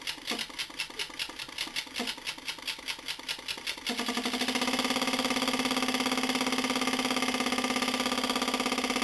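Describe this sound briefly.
Oil-starved Bulkon hermetic refrigerant compressor running with its discharge blocked, knocking rapidly.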